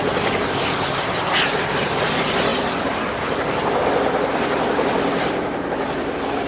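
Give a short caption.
Garratt steam locomotive 6029 working past, a loud steady rumble of exhaust and running gear.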